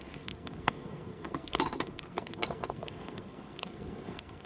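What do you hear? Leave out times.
Wood fire crackling under a hanging iron pot, with a few metallic clinks and rattles of the pot and its iron lid.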